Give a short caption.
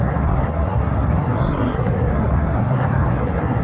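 Outdoor ambience: a steady low rumble, with a few faint, short, falling high chirps.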